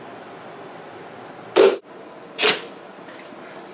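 Two sharp knocks from rubber-band-launched paper cup flyers: a loud one just under two seconds in and a softer one under a second later.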